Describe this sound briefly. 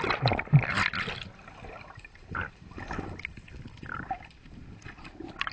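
Water splashing and sloshing in irregular bursts.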